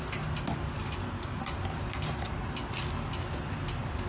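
Scattered light clicks and taps of a plastic oil funnel and oil bottle being handled and set into a motorcycle's oil filler neck, with three sharper clicks in the first half, over a low steady rumble.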